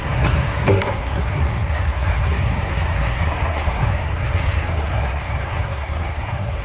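A sharp metallic clink about half a second in and a few fainter clicks from hand tools and parts being worked on a V-twin engine's top end, over a steady low rumble.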